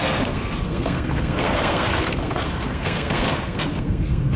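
Brown packing paper and cardboard rustling and crinkling as wooden cedar panels are lifted out of a shipping box, in several bursts, over a steady rumble of wind on the microphone.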